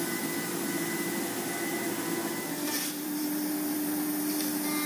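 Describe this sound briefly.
MultiCam CNC router spindle running with a steady whine as its bit cuts baltic birch plywood, over a rushing cutting noise.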